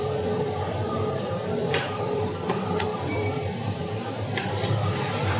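A cricket chirping steadily, a short high chirp about two and a half times a second. A single sharp click about three seconds in.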